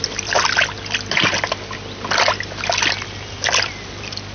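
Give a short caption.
Water splashing and trickling as a bucket of frogs and toads is emptied into a pond, heard as a run of irregular short splashes. A steady low hum lies underneath.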